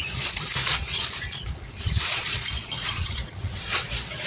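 Grass rustling and crackling in short bursts as hands push the blades apart, over a steady high-pitched insect drone.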